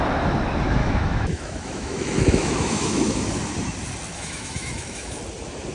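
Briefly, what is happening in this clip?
Ocean surf breaking and washing up the beach, with wind buffeting the microphone.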